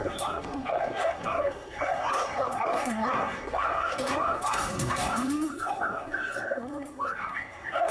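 Several dogs whimpering and yelping in a kennel, a constant overlapping run of short high cries, with a rising whine near the end. Scattered sharp knocks sound among the cries.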